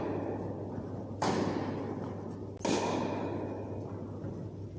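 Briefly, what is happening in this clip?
Tennis rally on an indoor carpet court.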